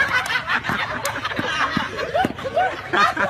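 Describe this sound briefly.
People laughing and chuckling, with several voices overlapping.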